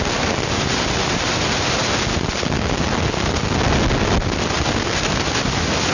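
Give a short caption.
Loud, steady crackling static filling the whole sound, with no clear voice coming through: the sign of a faulty or badly distorted recording.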